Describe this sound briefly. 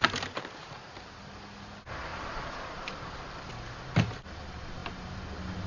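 A loaded wire shopping cart rattling and clattering as it is pushed through a store doorway. After a cut, a steady low hum with a few light clicks follows.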